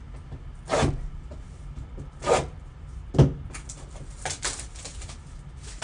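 Shrink-wrapped cardboard trading-card box handled and turned over by gloved hands: a handful of short rustles, scrapes and knocks of plastic wrap and cardboard.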